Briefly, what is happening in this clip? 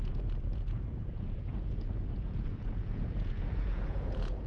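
Wind buffeting the microphone of a camera on a moving bicycle, a heavy low rumble with road and traffic noise, and frequent short clicks and rattles.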